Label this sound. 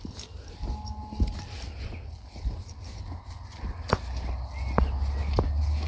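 footsteps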